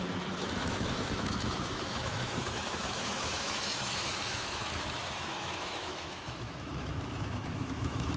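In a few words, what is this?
model train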